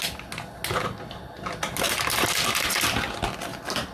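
A paper spice packet of paprika powder being shaken and tapped over a pot, with its paper rustling and crinkling in quick small clicks, most densely about two to three seconds in.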